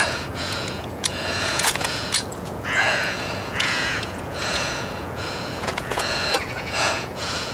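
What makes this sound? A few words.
crow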